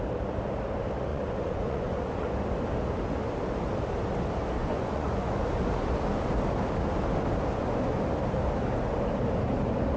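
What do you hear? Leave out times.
Strong wind blowing: a constant rushing noise that holds steady without gusts or breaks.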